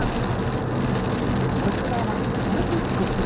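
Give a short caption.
Steady road and tyre noise heard inside a car cabin cruising on a rain-wet expressway, with muffled talk underneath.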